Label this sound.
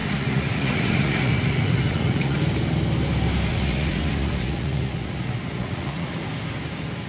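rumble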